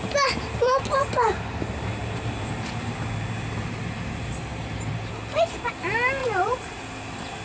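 Young children's high-pitched squeals: a few short squeals in the first second and a half, then a long rising-and-falling squeal about six seconds in.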